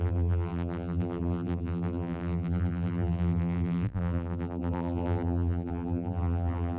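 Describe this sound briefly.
Road traffic passing close by: engines of trucks, buses and motorcycles.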